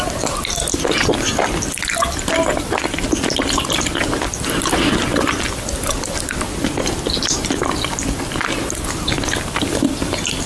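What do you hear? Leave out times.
Chewing and wet mouth sounds of a person eating khichdi by hand, with many small scattered clicks and smacks. Fingers mix the soft rice and lentils on a steel plate between mouthfuls.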